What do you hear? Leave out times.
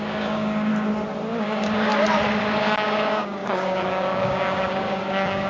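Rally car engine driving hard at high, sustained revs, heard from a distance.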